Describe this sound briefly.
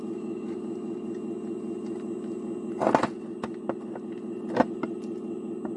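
Hydraulic pump of a radio-controlled Cat 374F scale excavator running with a steady hum.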